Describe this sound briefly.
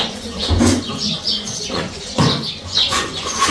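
Dry plaster powder being scooped and rustled by hand from a sack into metal basins: scattered soft scrapes, rustles and clicks.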